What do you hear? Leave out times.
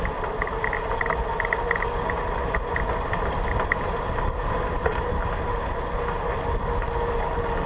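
Bicycle riding at speed on an asphalt path, heard from a handlebar-mounted camera: a steady low rumble of tyres and wind on the microphone, with a steady hum and a light ticking that comes and goes.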